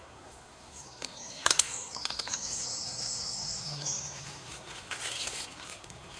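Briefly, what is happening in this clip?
Rustling and footsteps on dry leaf litter as camp gear is handled and packed away.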